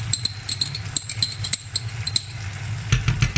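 Chicken fillets and onions frying in pans: a steady crackle of sizzling over a low steady hum. Near the end a spoon works in the pan, and the sound grows louder with quick knocks.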